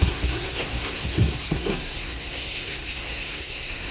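Marinated beef searing in a very hot, smoking pan: a steady sizzle while the meat is left unmoved to brown rather than stew.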